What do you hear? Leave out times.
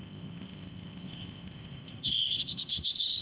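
European robin singing.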